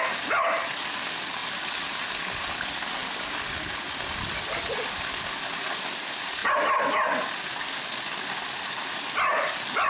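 Border collie barking at a pool waterfall, in short bursts: two at the start, a cluster about seven seconds in, and two near the end. Under the barks runs the steady rush of the sheet waterfall pouring into the pool.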